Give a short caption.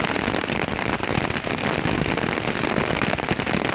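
Heavy tropical rain. It starts as an even, loud hiss.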